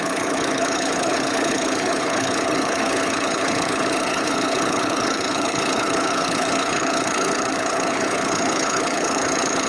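Vertical milling machine running with a fly cutter taking a facing pass across the aluminum gasket face of a Harley panhead cylinder head: a steady whine over a continuous cutting hiss that holds even.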